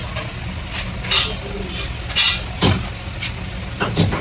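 Steady low drone of a running engine, with short metallic clinks about once a second as a 10 mm spanner works the side-cover bolts of a steering box; two clinks near the end are louder.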